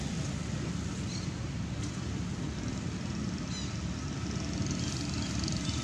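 Steady low rumble of wind buffeting the microphone, with a few brief faint high chirps.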